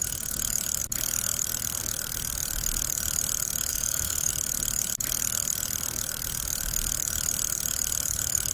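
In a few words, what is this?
fidget spinner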